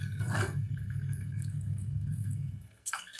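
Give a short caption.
Kitchen dishes and utensils clinking and knocking in a dozen or so separate light strikes as the dish is handled and plated, over a steady low hum that drops out briefly a few times.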